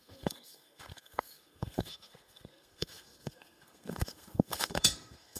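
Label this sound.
handling noise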